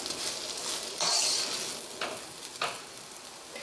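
A steel slotted spatula stirring and scraping thick rava kesari in a stainless steel pan, the mixture cooked to the stage where it leaves the sides of the pan. There is a sharp clink of metal on the pan about a second in and two lighter taps later, and the scraping fades toward the end.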